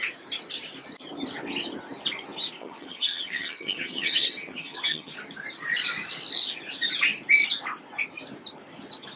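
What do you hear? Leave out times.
A dense chorus of small songbirds chirping and twittering, many short calls overlapping.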